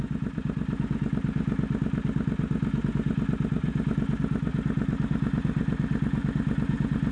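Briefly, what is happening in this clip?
Triumph Bonneville Speedmaster's parallel-twin engine running very loud through a Zard slip-on exhaust with the silencer removed. It idles with a steady pulsing beat.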